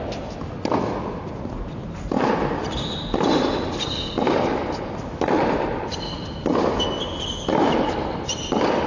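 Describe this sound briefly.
Tennis rally on an indoor hard court.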